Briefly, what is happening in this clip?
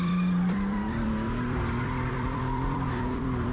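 Ford Falcon drift car's engine revving hard, its note climbing, held high for long stretches and dipping several times, while the tyres squeal and skid through a drift.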